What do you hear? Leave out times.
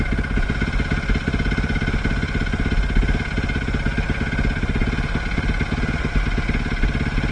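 Dirt bike engine idling steadily.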